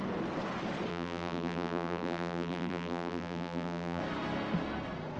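Station wagon's engine running at speed with a steady rushing noise of tyres and wind, and a low, even engine hum.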